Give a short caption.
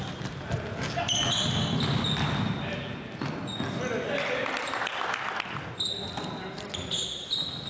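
Indoor basketball game: players' voices calling out over the thud of the ball bouncing on the hardwood gym floor.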